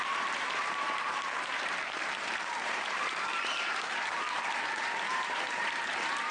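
Audience applauding: dense, steady clapping.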